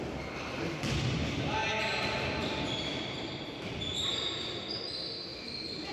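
Basketball game on an indoor court: the ball thuds once about half a second in, then players' sneakers give short, high squeaks on the gym floor, all with the echo of a large hall.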